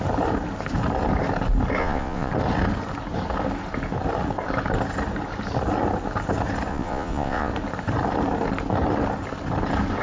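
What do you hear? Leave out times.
Hand-cranked meat grinder being turned steadily, its auger forcing marshmallows through the cutting plate, with a continuous run of small irregular clicks and creaks from the turning mechanism.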